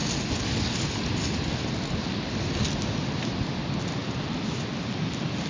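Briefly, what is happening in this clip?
Strong wind buffeting the microphone, a steady low rumble.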